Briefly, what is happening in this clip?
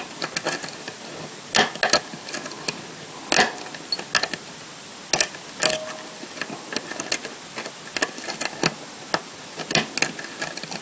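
A lock pick working the pin tumblers of a custom-pinned Yale euro cylinder: irregular light metallic clicks and ticks, with a few sharper, louder clicks among them.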